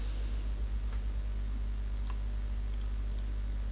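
A few sharp, spaced-out clicks of a computer mouse, several coming as quick press-and-release pairs in the second half, over a steady low electrical hum. A short soft hiss is heard at the start.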